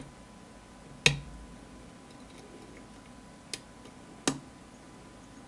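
Four separate sharp metallic clicks from lock picks and a tension tool working a pin-tumbler lock. The loudest, just over half a second in, carries a dull knock.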